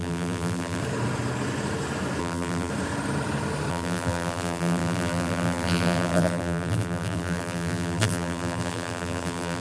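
Steady low rumble of a vehicle running, heard from inside its cab: engine and road noise.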